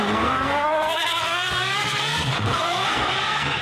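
Aston Martin Valkyrie's 6.5-litre Cosworth V12 at full throttle, accelerating hard from a standing start with the revs climbing. It gets a little quieter near the end as the car pulls away.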